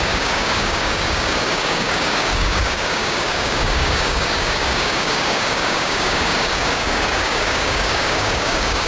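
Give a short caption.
A waterfall pouring down a rock face onto the boulders below, making a steady, loud rushing noise.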